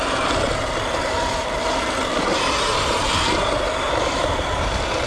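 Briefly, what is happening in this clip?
Wind buffeting the microphone while riding a Sur Ron X electric dirt bike at speed, with a faint steady whine from its electric motor and chain drive under the rumble.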